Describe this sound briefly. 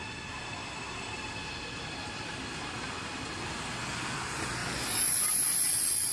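High-speed electric train (China Railway CRH multiple unit) running into the platform, with a steady rumble and a high electric whine of several tones.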